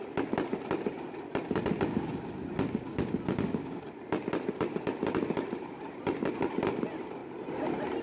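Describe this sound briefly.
Fireworks display.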